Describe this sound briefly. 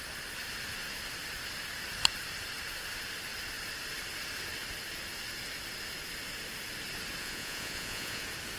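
Sea surf breaking and washing over shoreline rocks: a steady rush of foaming water that swells and eases.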